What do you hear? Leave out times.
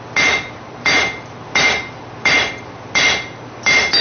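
Hand hammer striking a red-hot 3/4-inch square steel bar on an anvil, drawing out a taper.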